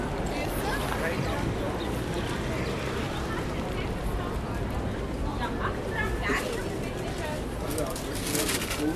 Lauben, Bern, Altstadt, Arkaden, Flanieren Richtung Zytglockenturm, Dialekt: Zytgloggeturm, Bärn du edle Schwyzer Stärn
Bern, Schweiz, 10 June